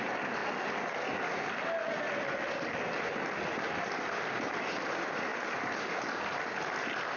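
Steady applause from a hall full of people, many hands clapping.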